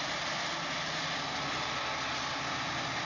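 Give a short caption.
Tractor pulling a large silage trailer runs close past, its engine a steady drone.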